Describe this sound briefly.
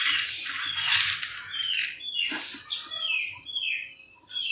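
Dry cracked corn and rice rustling as a hand stirs them in a plastic basin.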